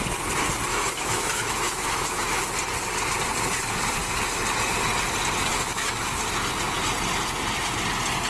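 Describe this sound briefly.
Tractor engine running steadily while driving a tractor-mounted BCS reaper binder.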